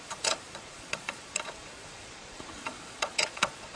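Light metallic clicks of a small wrench working 10 mm bolts loose on a small engine's carburetor intake, scattered and irregular, with a quick run of three or four clicks about three seconds in.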